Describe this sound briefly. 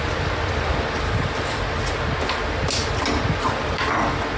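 Spatula scraping and knocking against a non-stick frying pan as grated apple is stirred and pressed while it sautés in ghee: irregular short knocks.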